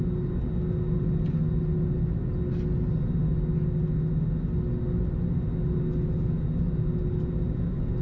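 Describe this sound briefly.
Airbus A321 cabin noise while taxiing: the engines running at idle as a steady, even rumble, with a low hum and a higher hum that pulses regularly.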